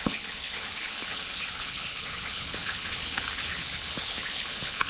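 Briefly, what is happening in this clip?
Food frying in hot oil, a steady sizzle with scattered sharp clicks and knocks.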